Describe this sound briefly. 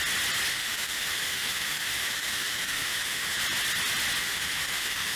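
Hood-mounted camera audio overloaded by the Mustang's 428 Cobra Jet big-block V8 running at full throttle down a drag strip, heard as a loud, distorted, steady wall of noise.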